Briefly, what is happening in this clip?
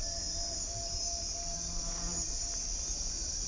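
A steady, high-pitched insect chorus, with short whistle-like calls here and there and a low rumble underneath.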